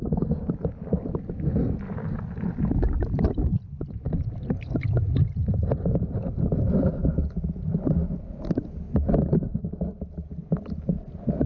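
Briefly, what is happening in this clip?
Rushing water heard through a GoPro's waterproof housing as it goes under the surface of a trout hatchery raceway.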